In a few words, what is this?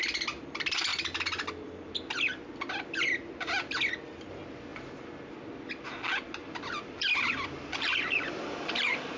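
budgie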